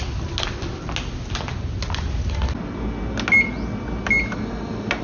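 Footsteps on a hard tiled floor, about two steps a second, then buttons pressed on a Lanier photocopier's keypad, each press answered by a short high beep, twice.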